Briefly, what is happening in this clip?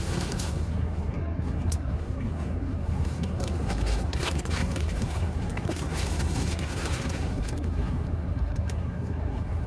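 Eating sounds: a wrapped sandwich being bitten and chewed, with its paper wrapper crinkling in scattered crackles, over a steady low hum.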